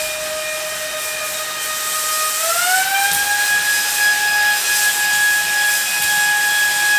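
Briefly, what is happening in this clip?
Lacidoll handheld cordless wet-dry vacuum cleaner running: a steady high-pitched motor whine with airflow hiss.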